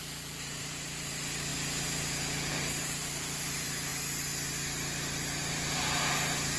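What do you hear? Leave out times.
Pressure washer running steadily, its pump and motor humming under the hiss of the spray jet as it rinses dog urine out of a wet area rug.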